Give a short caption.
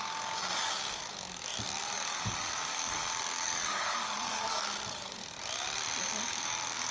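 Electric carving knife running as it slices through a cooked beef loin.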